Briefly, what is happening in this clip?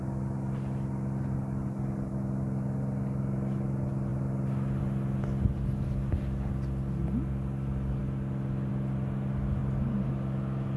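Steady low machine hum at one constant pitch, with a low rumble underneath.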